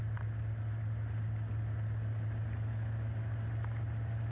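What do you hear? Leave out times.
Westfield sports car's 1.8-litre Ford Zetec four-cylinder engine running under load at a steady cruise: a constant low engine drone. The pitch sags slightly over time.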